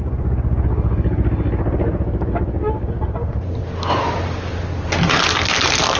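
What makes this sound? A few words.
snack wrapper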